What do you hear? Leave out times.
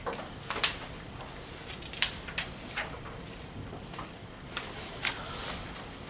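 Scattered short taps, scratches and rustles of pens on paper and handled worksheets over steady room tone, irregular and unhurried.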